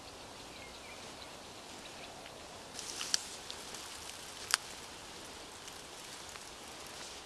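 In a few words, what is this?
ambience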